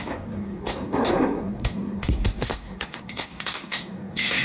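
Dry field beans (kadve vaal) popping and crackling in a hot aluminium kadhai with sharp, irregular pops, the sign that the beans are roasted through. A little after four seconds, a brief rush as the roasted beans slide out of the pan onto a steel plate.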